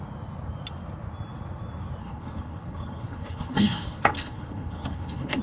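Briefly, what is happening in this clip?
Scattered small metal clicks and taps of hand work as a quarter-inch bolt is fitted through the drive shaft coupling of a Cub Cadet 125 garden tractor, over a steady low background rumble.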